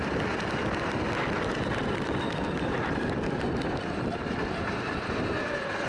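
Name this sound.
go-kart engine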